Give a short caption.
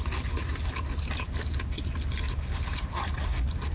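A person chewing and eating close to the microphone, with scattered small clicks and scrapes as the food is handled, over a low steady hum.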